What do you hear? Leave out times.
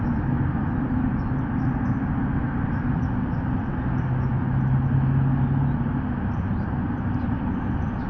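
Steady outdoor background from a nest-camera microphone: a continuous hiss with a low hum that shifts in pitch now and then, dotted with many faint, short, high chirps or ticks.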